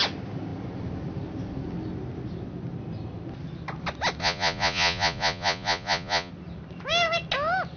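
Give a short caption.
Indian ringneck parakeet calling: bursts of rapid staccato chirps alternating with short rising-and-falling whistles.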